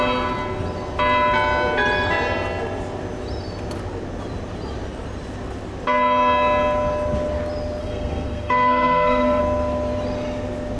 The chimes of a rather antiquated clock bell that overlooks the main precinct in the city centre. Recorded on a busy day and particularly I like the little girls comment at the end. MixPre 3 with 2 x Beyer lavaliers + a Rode NTG3 shotgun mic.